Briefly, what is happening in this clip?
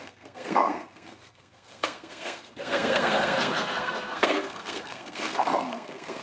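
Rustling of plastic bags and dry fruits clattering into a steel bowl on a weighing scale, in short bursts.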